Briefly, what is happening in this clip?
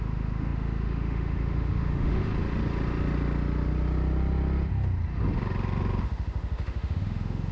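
Motorcycle engine running while riding.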